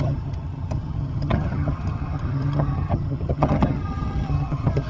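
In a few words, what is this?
mirror motor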